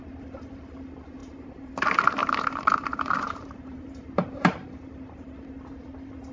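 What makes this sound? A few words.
pouring berries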